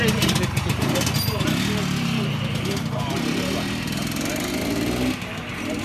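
Two-stroke Yamaha motorcycle pulling away hard, its engine revving up with rising pitch through the gears and growing fainter as it rides off, dropping away a little before the end.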